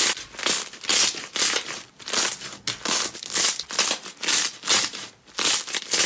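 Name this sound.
slime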